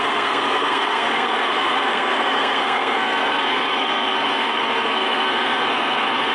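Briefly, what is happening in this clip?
Diesel engine sound from a radio-controlled construction machine's sound module, running steadily. It sounds thin, with almost no deep bass.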